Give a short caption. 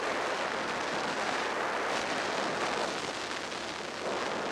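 Suzuki SV650's V-twin engine running steadily at road speed, under a steady rush of wind on the microphone.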